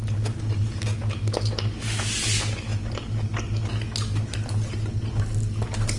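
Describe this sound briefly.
Close-miked chewing and wet mouth sounds of someone eating fried sunny-side-up eggs: steady smacking and small crackling clicks as he bites, chews and licks his fingers. A steady low hum runs underneath, and a brief hiss comes late on.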